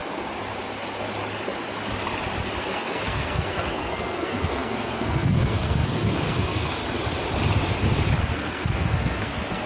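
Small shallow stream running over stones: a steady, even rush of water, with a few brief low rumbles around the middle.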